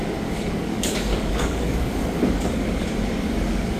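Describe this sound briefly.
SMRT C651 metro train running into the platform and stopping, with a steady rumble and a low hum.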